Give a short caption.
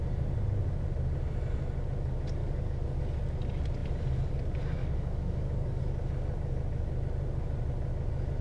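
Steady low background hum.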